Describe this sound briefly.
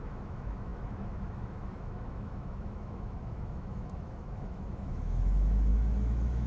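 Car engine and road noise heard inside the cabin while driving: a steady low rumble that swells louder a few times as the engine note shifts.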